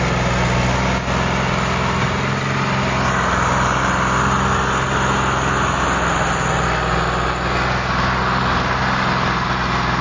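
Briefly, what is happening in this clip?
Farm tractor's diesel engine running steadily as it pulls a heavily overloaded sugarcane trolley, working hard enough that the front wheels lift.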